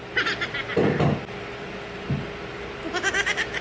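A woman's wordless vocal reaction to downing a shot of liquor. There are short sounds in the first second, then a rapid pulsing cry near the end as she grimaces at the burn.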